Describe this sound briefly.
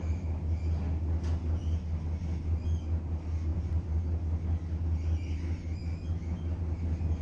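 Moving train heard from inside the carriage: a steady low rumbling hum of wheels and running gear, with occasional brief faint high squeaks.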